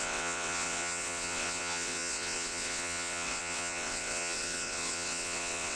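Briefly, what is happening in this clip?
Belt-driven metal-spinning lathe running, with a hand-held spinning tool pressed against a stainless steel pan blank turning on the mandrel: a steady hissing whir with a couple of faint, even high tones.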